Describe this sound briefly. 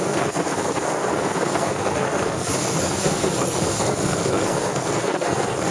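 Strong wind buffeting the microphone over choppy water, a loud, steady rushing noise.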